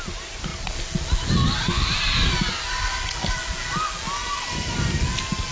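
Distant voices of softball players and spectators calling out and chattering, with a brief burst of group voices about one and a half seconds in, over a low steady rumble.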